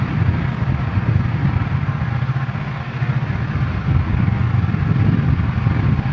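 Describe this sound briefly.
Several diesel-electric freight locomotives hauling a loaded coal train upgrade, a steady low engine rumble that carries on without a break.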